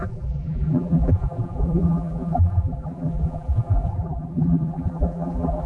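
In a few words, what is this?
underwater water noise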